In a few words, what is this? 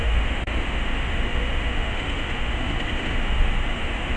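background hiss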